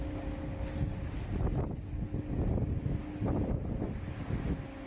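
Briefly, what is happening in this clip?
Wind buffeting the microphone over the rush of a ship's churning wake and the low rumble of the vessel under way, with a steady mechanical hum that drops out and returns.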